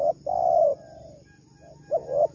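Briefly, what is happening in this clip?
Spotted dove (tekukur) cooing.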